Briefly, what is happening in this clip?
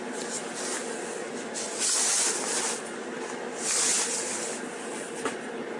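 Fabric rustling and swishing as Wiggy's insulated mukluks and booties are handled and turned over, in irregular short bursts.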